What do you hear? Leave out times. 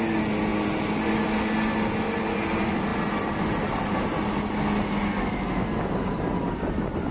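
Heavy diesel engines of a loaded Caterpillar 777 rigid haul truck driving past close, over a bulldozer working behind it.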